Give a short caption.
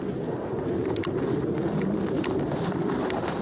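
Footsteps and rustling as someone pushes through tall grass and brush, with several scattered sharp clicks or snaps.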